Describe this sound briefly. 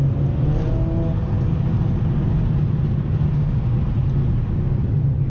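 Steady low drone inside the cabin of a moving 2020 Mercedes-AMG CLA 45: its 2.0-litre turbocharged inline-four and road noise.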